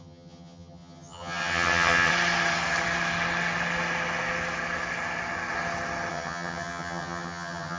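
Hart brushless cordless electric lawn mower's motor spinning up with a rising whine about a second in, then running steadily as the mower cuts grass, easing slightly as it moves away.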